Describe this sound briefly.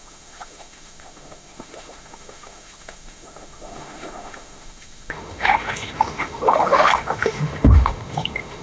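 Sea kayak paddle strokes in calm water.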